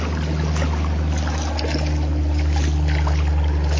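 Shallow creek water rushing over the stream bed, with scattered small splashes and a steady low hum underneath.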